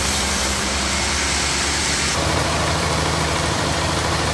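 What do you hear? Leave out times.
Bandsaw sawmill running steadily, its blade finishing a cut through a large log.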